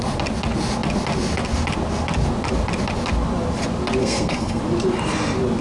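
Light, irregular clicks and taps of a stylus on a graphics tablet, about three or four a second, as brush dabs are stamped and brushes are picked.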